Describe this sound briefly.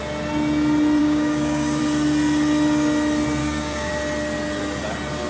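Steady machine hum from a running Multicam 5x10 CNC router and its equipment.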